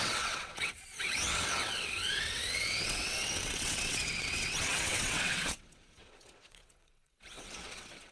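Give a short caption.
A radio-controlled truck's motor and drivetrain, heard from a camera on the truck's front: several runs of driving with a whine that rises and falls in pitch as it speeds up and slows down, mixed with tyre noise on pavement. Sharp knocks come now and then between the runs.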